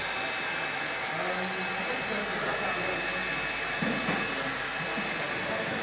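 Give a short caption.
Hand-held electric power tool running steadily with a whirring motor and fan noise.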